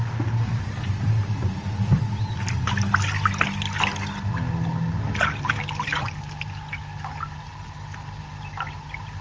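Water splashing and dribbling in an enamel washbasin as a man scoops it onto his face with his hands, in two bursts of splashing a second or so apart, then a last small splash near the end, over a low steady hum.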